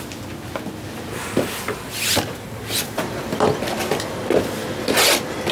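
Cardboard trading-card hobby box being handled and opened by hand: a run of brief scrapes and rubs of fingers on cardboard, starting about one and a half seconds in and coming closer together near the end.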